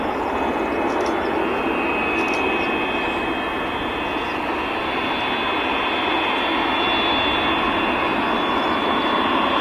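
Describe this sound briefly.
Dassault Falcon 900EX's three Honeywell TFE731-60 turbofans running at taxi power, a steady jet noise with a high whine.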